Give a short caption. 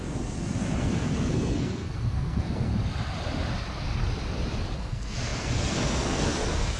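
Small waves breaking and washing up a sandy shore, in swells that come and go, with wind buffeting the microphone in a steady low rumble.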